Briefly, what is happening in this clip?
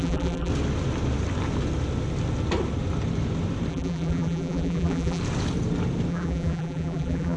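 A heavy diesel truck engine running steadily close by, with wind rumbling on the microphone.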